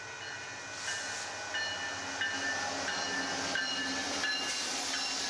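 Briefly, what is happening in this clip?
Union Pacific freight train passing close over a grade crossing.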